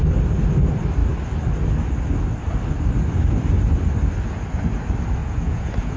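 A steady low rumble that starts abruptly and carries on, with no clear tone in it.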